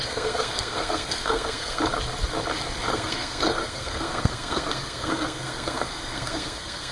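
Hand-cranked Mercedes factory jack being wound up, a faint rhythmic clicking and creaking about twice a second as the crank turns.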